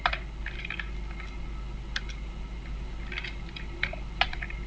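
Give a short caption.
Computer keyboard keys being typed in short, uneven runs with pauses between them, entering a line of code letter by letter. A steady low hum runs underneath.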